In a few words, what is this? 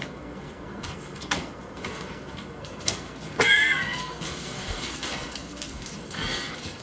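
puppy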